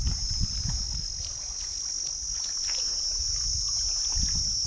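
Steady high-pitched insect drone, with a low rumble on the microphone in the first second or two.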